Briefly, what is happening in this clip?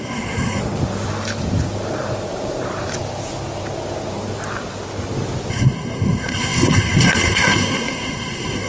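A golf club striking the ball on a tee shot.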